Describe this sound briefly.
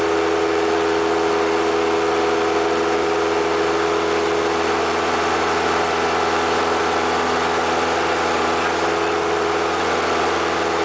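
Single-engine light airplane's piston engine and propeller running steadily in flight, heard from inside the cockpit as a loud, even drone.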